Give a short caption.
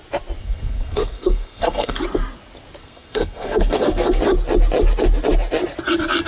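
Small pumpkin-carving saw rasping back and forth through raw pumpkin flesh.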